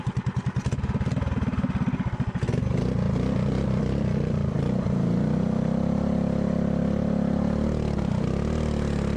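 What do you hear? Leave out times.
Mini trike's small gas engine ticking over slowly.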